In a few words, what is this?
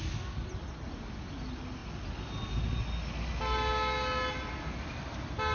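car horn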